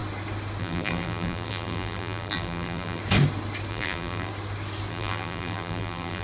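Steady low electrical hum, with a few light clicks and one sharp, much louder knock about three seconds in.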